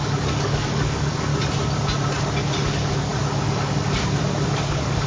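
Steady low hum of a running machine, engine-like and unchanging, with a few faint ticks over it.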